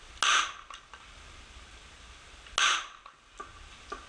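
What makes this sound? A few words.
pistol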